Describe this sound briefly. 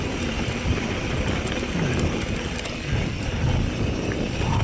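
Wind rushing over an action-camera microphone with the rumble of knobby mountain-bike tyres on a dry dirt trail and the bike rattling over bumps during a fast descent.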